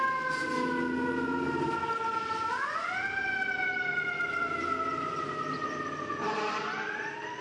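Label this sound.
fire engine siren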